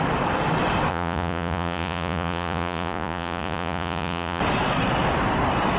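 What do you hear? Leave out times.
Cessna 208B Caravan's single turboprop engine running steadily as the aircraft taxis, with a low steady drone and a thin high whine.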